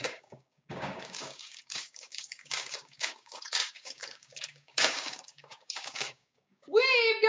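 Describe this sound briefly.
Handling noise as a trading-card box and its packs are opened: irregular clicks, taps and crinkles of cardboard and wrapper.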